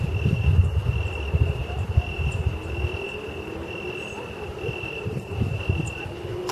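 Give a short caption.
Crickets trilling, one steady high continuous chirring, with a few faint short rising calls underneath.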